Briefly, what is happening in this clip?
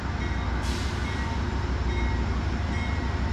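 Metro-North P32AC-DM diesel locomotive running with a steady low rumble.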